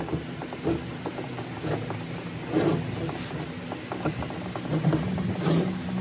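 Shop rag rubbing and wiping over the aluminum cylinder head and rocker box of a Harley-Davidson shovelhead engine, in short faint rustles with small knocks as the head is handled, over a low steady hum.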